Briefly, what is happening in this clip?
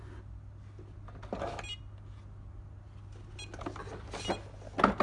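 Polaris EVO robot vacuum cleaner running.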